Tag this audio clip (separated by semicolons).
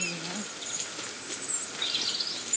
background-sound; general-noise; walkers; atmosphere; field-recording; soundscape; people-walking; coastal; atmos; nature; chat; birdsong; ambient; ambiance; ambience; birds